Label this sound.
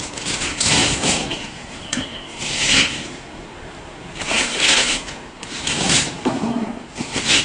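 jar packing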